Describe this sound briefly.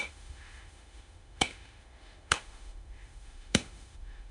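Baseball bat repeatedly smashing a carved pumpkin.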